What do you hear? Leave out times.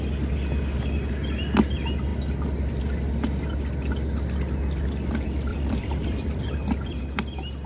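Small solar-pump water fountain running: water spurting from a straw spout and splashing and trickling onto a plastic plate, with scattered drips and a steady low hum underneath.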